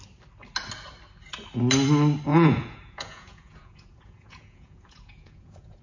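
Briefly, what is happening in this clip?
Close-up mouth sounds of someone eating shrimp and grits: chewing and small wet clicks, with a spoon now and then clinking and scraping on the plate.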